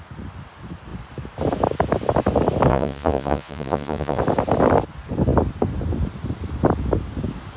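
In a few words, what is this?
wind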